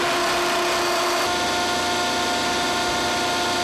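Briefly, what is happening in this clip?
Commercial sawmill machinery running steadily.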